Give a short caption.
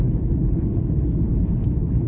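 Steady jet airliner cabin noise heard from a window seat beside the wing of a flydubai Boeing 737 in flight: an even, low rumble of the engines and rushing air that holds the same level throughout.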